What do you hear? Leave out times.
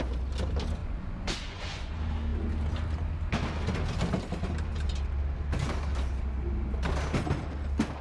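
Scrap metal (light iron) clanging and crashing again and again as pieces are lifted out of a pickup bed and thrown onto a pile, with a steady low engine rumble underneath.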